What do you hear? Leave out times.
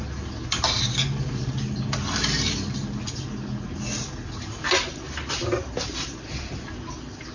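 Metal spoon stirring soup in a stainless steel saucepan.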